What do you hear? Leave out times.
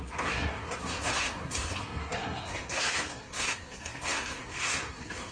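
American bully dogs moving about in wire kennel runs, making a series of short, irregular scuffling noises.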